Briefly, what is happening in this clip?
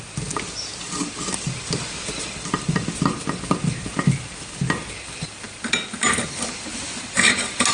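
Small steel engine parts being handled and fitted by hand: scattered clicks, light knocks and scraping of metal on metal, with a few sharper taps late on, one of which rings briefly.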